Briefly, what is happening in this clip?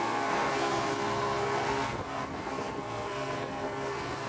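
Outboard motors driving a fishing boat at speed: a steady engine drone mixed with wind buffeting the microphone and the rush of the wake.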